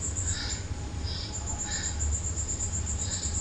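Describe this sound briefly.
A cricket trilling faintly.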